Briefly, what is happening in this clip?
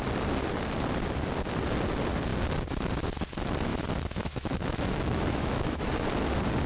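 Steady low rumbling noise with a low hum and hiss, broken by frequent brief crackles and dropouts; no narration.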